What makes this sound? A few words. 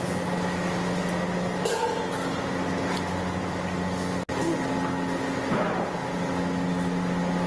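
machine hum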